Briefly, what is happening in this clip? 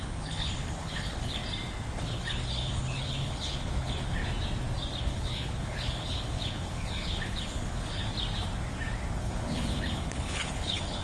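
Small birds chirping in rapid, repeated short notes, over a faint steady low hum.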